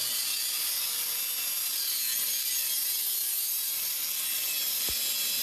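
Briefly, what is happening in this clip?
Electric angle grinder with a cutting disc cutting through a rusty square steel tube: a loud, continuous high-pitched grinding, with the motor's tone wavering as the disc bites.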